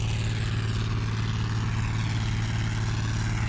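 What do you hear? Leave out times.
Zmaj 161 combine harvester running steadily while harvesting wheat, its engine and threshing machinery making a loud, even drone with a strong low hum.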